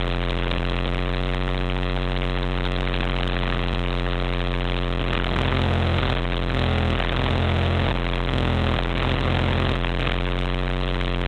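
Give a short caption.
HK-500GT electric RC helicopter in flight, heard from a camera mounted on it: a steady drone of the motor, drivetrain and rotor.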